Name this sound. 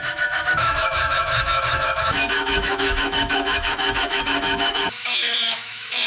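metal file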